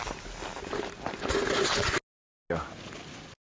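Footsteps and the rustle of a hiker's gear on sandy ground, with a louder rush of noise about one and a half seconds in. The sound cuts off suddenly, returns briefly, and cuts off again.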